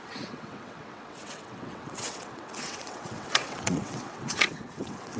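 Footsteps and rustling in dry leaf litter on the forest floor, building from about one and a half seconds in, with a few sharp clicks and knocks about three and a half and four and a half seconds in.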